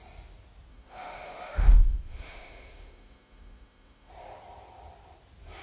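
A man breathing in and out, three or four breaths while recovering after exercise. A low thump on the microphone comes about two seconds in and is the loudest sound.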